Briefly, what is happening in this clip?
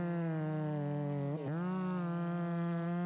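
Two two-stroke chainsaws running together at high revs, at slightly different pitches. Each pitch dips briefly now and then and recovers, as when a chain is loaded in a cut and the throttle is eased and opened again.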